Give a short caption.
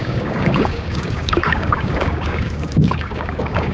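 Wooden canoe paddle strokes dipping and pulling through calm river water, with small splashes and drips.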